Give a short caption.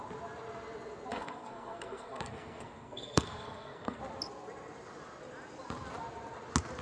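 Basketball bouncing on a hardwood court in a large empty arena: about five sharp, spaced-out thuds that echo in the hall.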